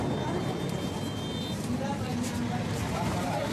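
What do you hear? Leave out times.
Several people talking at once in the background, voices overlapping, over a steady low hum.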